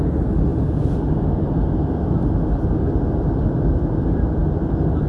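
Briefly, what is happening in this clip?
Steady engine and rushing-air noise inside a jet airliner's passenger cabin in flight.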